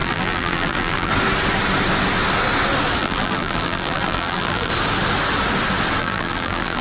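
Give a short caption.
Puffed-snack extrusion line machinery running: a steady, loud mechanical hiss and hum from the line's motors and conveying equipment, with faint steady whining tones in it.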